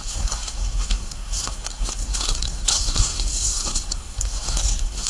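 A hooked carp thrashing at the surface near the bank, giving irregular small splashes and crackles.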